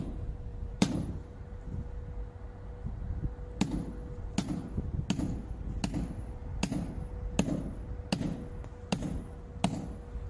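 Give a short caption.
Hammer blows driving metal anchors into drilled holes in a wall to fix a steel frame bar.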